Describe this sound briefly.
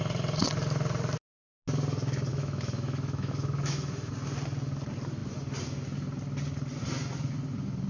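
A motor engine running steadily, a low hum that wavers slightly in pitch.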